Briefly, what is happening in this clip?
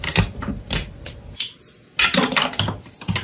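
Large plastic toy building blocks and marble-run chute pieces being set down and pressed onto a studded plastic baseplate: irregular clusters of clicks and clatters with short pauses between them.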